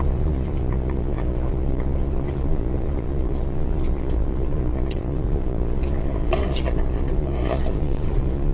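Steady low hum of a car idling, heard from inside the cabin, with a few faint clicks and taps about two-thirds of the way through.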